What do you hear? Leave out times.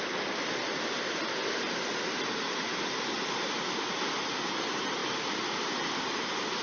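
Water rushing over the rocks of a river cascade, a steady even rush.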